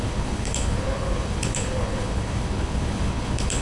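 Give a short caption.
Several sharp computer mouse clicks, some in quick pairs, over a low steady background hum.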